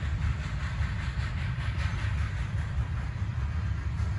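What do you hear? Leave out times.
Freight train cars rolling past on the track: a steady low rumble of wheels on rail.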